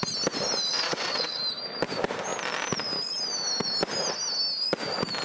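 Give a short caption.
Consumer fireworks batteries firing, a fast, steady string of launch thuds and aerial bangs.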